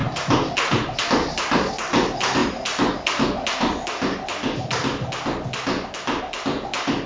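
Jump rope slapping a tiled floor on every turn, a steady run of sharp taps at about three a second, with the softer thud of trainers landing under each one.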